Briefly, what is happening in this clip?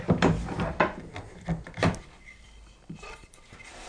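Wooden mallet driving a bevel-edge chisel down into the wood in a series of knocks, chopping along the marked line of a tenon cheek.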